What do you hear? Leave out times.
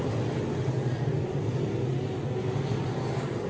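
A pack of USRA limited modified dirt-track race cars running at speed: the steady, loud drone of several V8 racing engines mixed together.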